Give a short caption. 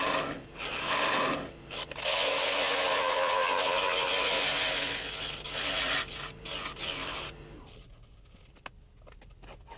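A gouge cutting the inside of a spinning pin oak bowl on a wood lathe, in several long scraping passes over the lathe's steady hum.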